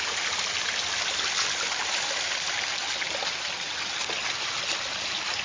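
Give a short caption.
Shallow woodland stream trickling over rock ledges, a steady hiss.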